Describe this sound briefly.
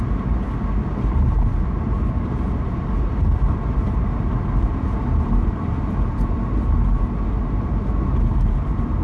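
Steady low rumble of a car driving on asphalt, heard from inside the cabin: tyre and engine noise with occasional low bumps.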